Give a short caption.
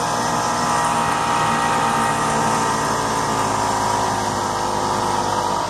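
1967 Ski-Doo Olympique's 250 cc single-cylinder two-stroke engine running under way.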